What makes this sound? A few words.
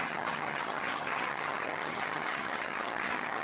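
applause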